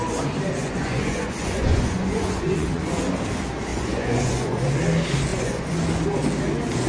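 Small short-nap paint roller, about 4 mm nap, rolling wet paint over a board in quick back-and-forth strokes, a repeated rubbing swish with each pass.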